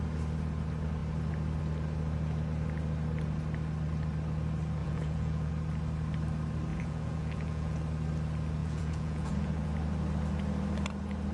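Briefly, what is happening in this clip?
A loud, steady low mechanical drone, with faint scattered clicks of a cat chewing food from a metal dish.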